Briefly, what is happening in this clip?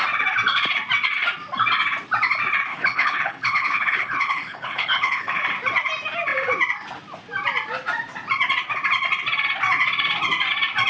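A flock of domestic turkeys calling, many short overlapping calls running together into a continuous chatter.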